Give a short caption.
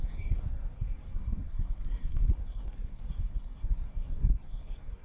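Wind buffeting the microphone in uneven gusts, with faint birds chirping behind it.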